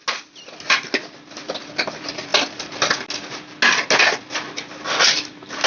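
Cardboard product box being opened by hand: irregular rustling, scraping and tapping of cardboard flaps and a paper leaflet, with a few sharper clicks.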